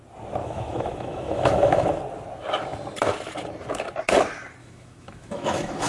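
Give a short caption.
Hard plastic scraping and rattling, with several sharp clicks, as the clear plastic cover of a toy car carrying case is handled and pulled off.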